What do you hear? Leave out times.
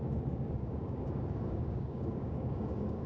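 Scania Enviro 400 double-decker bus heard from inside the passenger saloon while cruising at speed: a steady low engine drone mixed with road noise, with no change in pace.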